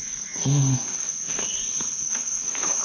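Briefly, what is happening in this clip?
Steady, high-pitched insect chorus.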